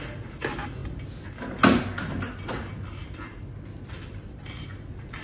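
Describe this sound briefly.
Metal pedicure instruments clinking and tapping: a run of sharp clicks.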